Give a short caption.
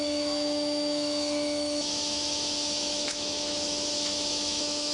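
Sliding table saw running steadily with a constant whine.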